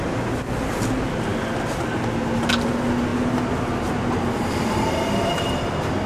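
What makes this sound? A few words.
street ambience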